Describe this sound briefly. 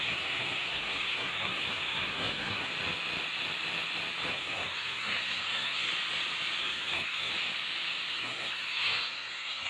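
Angle grinder with a sandpaper disc grinding the burnt, blackened steel soleplate of an electric iron clean: a loud, steady, abrasive hiss over the motor's whine.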